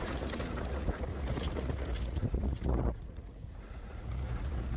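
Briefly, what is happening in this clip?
Wind buffeting an action camera's microphone over the rumble and rattle of a mountain bike ridden fast downhill on a rough dirt trail, with frequent knocks from bumps and rocks.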